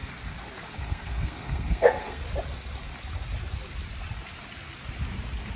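A small woodland creek running and trickling over rocks, under a gusty low rumble of wind on the microphone. About two seconds in comes a brief sharp call-like sound, with a fainter one just after.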